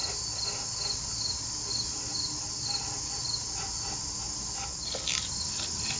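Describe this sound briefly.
A steady, high-pitched chorus of insects chirping with a pulsing rhythm. Under it, a knife blade cuts into the bark of a dead tulip poplar log.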